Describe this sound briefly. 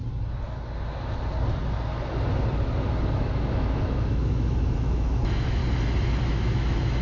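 Lennox G51MP gas furnace running on a call for heat.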